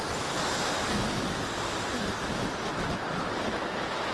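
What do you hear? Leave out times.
Airflow rushing over the microphone of a small camera mounted on the wing of a Graupner Cherry II electric glider in flight, a steady windy hiss. A faint high whistle rises and fades several times.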